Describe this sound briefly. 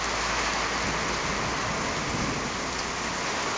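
Heavy wind-driven rain of a severe thunderstorm pouring down, a loud steady hiss.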